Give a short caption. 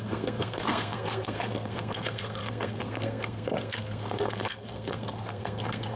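Close-miked chewing of a flaky, cream-filled baked pastry: scattered wet mouth clicks and crackles, with a low steady hum underneath.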